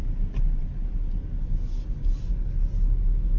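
Low, steady rumble of a car driving: engine and road noise.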